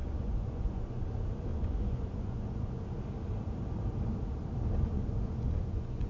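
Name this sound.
car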